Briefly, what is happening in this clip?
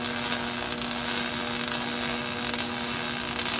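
Electric arc welder laying a bead: a steady sizzling hiss over the welder's electrical hum.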